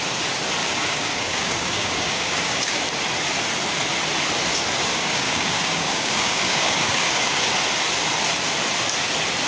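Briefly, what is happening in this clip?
Hailstorm: hailstones falling thickly and pelting the ground, paving and garden plants, a steady dense hiss.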